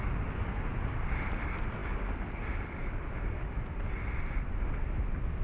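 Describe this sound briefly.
Steady rush of wind and road noise from riding a bicycle beside city traffic.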